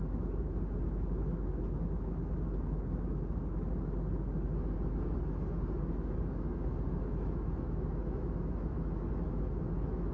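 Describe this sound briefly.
Steady low rumble of an Airbus A321neo in cruise, its turbofan engines and the rush of air heard from a window seat inside the cabin.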